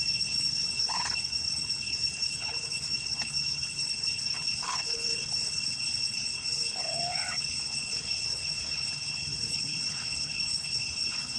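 Steady high-pitched drone of insects, in two even tones, over a low outdoor rumble. A few short rising animal calls cut through, one at the start and a small cluster about six and a half seconds in.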